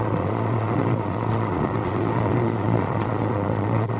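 Steady low drone of the whale-watching boat's engine, over a steady hiss.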